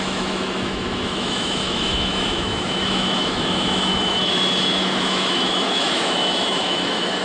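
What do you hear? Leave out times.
Embraer Legacy 600 business jet taxiing past, its two rear-mounted Rolls-Royce AE 3007 turbofans running at taxi power.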